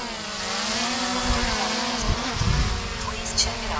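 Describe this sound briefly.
DJI Mini 3 Pro drone's propellers buzzing as it hovers.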